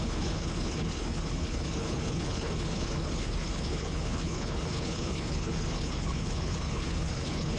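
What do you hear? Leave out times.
Helicopter engine and rotor running steadily: a constant heavy drone with a steady low hum and a thin high whine, the level never changing.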